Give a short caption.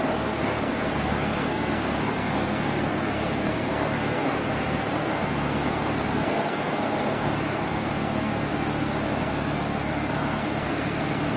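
Mitsubishi tractor engine running steadily while driving a Mitra air-blast orchard sprayer, whose blower fan gives a loud, even rush of air as it blows spray mist. A steady low drone under the rushing air, unchanging throughout.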